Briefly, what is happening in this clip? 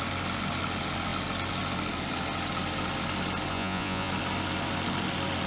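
Self-built 60 cm³ three-cylinder model ship's diesel engine running steadily at an even speed.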